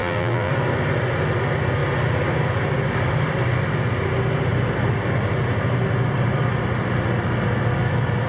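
Diesel-electric locomotives of a loaded grain train passing close by, their engines running steadily with a deep drone and the noise of the train on the rails.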